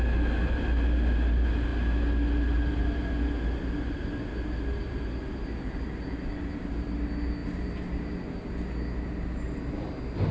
Beitou, Taipei City - MRT
Inside the MRT, from Fuxinggang Station to Qiyan Station, Sony PCM D50 + Soundman OKM II